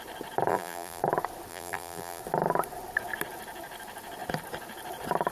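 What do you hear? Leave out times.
Muffled underwater recording through a camera housing.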